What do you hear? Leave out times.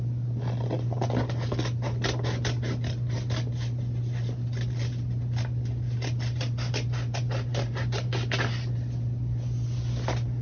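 Scissors cutting paper: a long, faint run of small snips and rustles of the sheet as a drawn shape is cut out.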